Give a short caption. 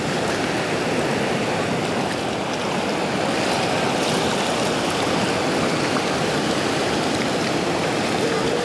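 Small sea waves breaking and washing up a shallow sandy shore: a steady rush of surf.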